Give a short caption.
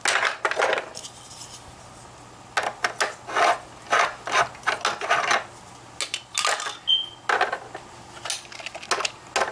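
Hard plastic toy parts clicking and knocking as they are handled.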